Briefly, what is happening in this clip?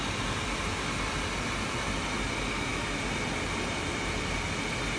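Steady, unchanging jet engine and airflow noise heard inside the cockpit of a Tornado GR4 in flight, from its twin RB199 turbofans.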